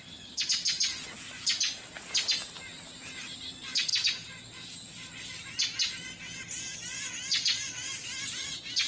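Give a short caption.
A mixed flock of songbirds (chickadees, wrens, titmice, woodpeckers and blue jays) scolding together in a tree.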